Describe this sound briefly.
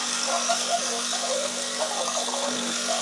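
Porter-Cable scroll saw running steadily, its reciprocating blade cutting through a painted board as the work is fed by hand: an even motor buzz with a hiss on top.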